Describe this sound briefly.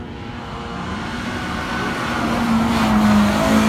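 Hill-climb race car engine under hard acceleration as the car comes through a bend and passes.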